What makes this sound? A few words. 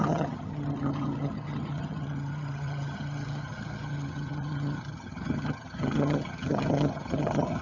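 ATV engine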